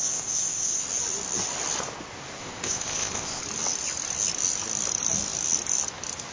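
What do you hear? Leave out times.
Fly reel's click drag buzzing in bursts as a hooked coho salmon runs and takes line.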